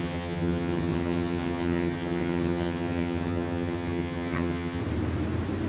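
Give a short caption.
Steady low rumble of city street traffic, even throughout.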